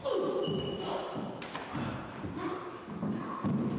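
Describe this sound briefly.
Repeated thuds of feet stamping and shuffling on a studio floor and of bodies making contact in a choreographed stage-combat fight. Several loud thumps come in quick succession, some sharp and some heavier.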